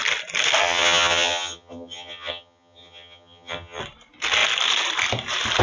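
Clear plastic bag crinkling and rustling in two long stretches as a packaged pop filter is pulled from its box and handled, with scattered small clicks between. A knock about five and a half seconds in as it is set down on the table.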